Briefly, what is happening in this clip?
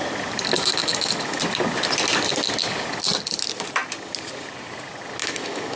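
Small scattered clicks and scratching as a snap-off utility knife cuts a slit into the flattened end of strimmer line and the stiff line is handled.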